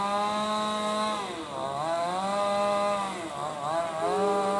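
Small engine running at high revs, held steady, then dropping off and revving back up twice.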